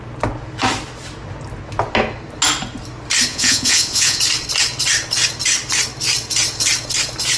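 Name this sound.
pepper mill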